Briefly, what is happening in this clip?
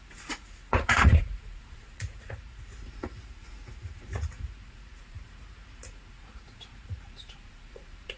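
Plastic squeeze bottles being handled on a wooden workbench.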